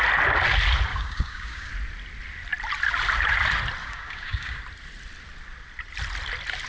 Saugatauk Dunes State Park, Holland, Michigan, USA - Saugatuck Dunes State Park
Hydrophone recording within waves breaking on beach.